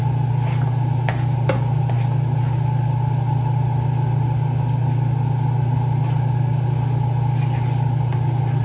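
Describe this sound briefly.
A steady low hum throughout, with scattered light taps and clicks of a spoon and ingredients against a cooking pot as chopped scallion, Scotch bonnet pepper and thyme go in, mostly in the first two-thirds.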